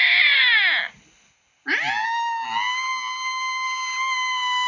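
A young woman's high-pitched vocal squeal: a short one that rises and falls, ending about a second in, then after a brief pause a long, steady, shrill held note.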